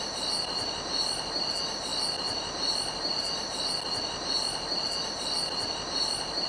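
Chorus of crickets trilling steadily at a high pitch, with a faint repeating pulse in the highest notes over a soft hiss.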